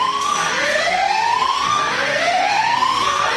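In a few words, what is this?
siren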